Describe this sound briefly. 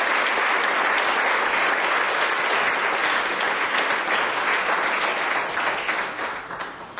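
Audience applauding steadily and loudly.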